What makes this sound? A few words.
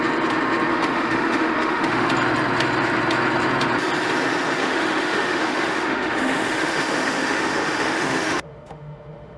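metal lathe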